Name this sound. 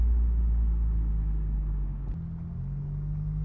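car exhaust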